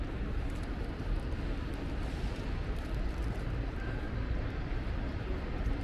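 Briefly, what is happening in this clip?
Steady low rumble of road traffic and outdoor airport ambience.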